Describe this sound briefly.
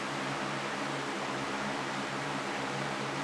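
Mastercraft floor fan running at constant speed: a steady rush of air over a low, even hum.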